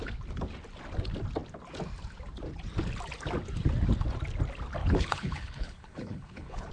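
Wind buffeting the microphone as a low rumble, with small water slaps and splashes against the plastic kayak hull scattered throughout.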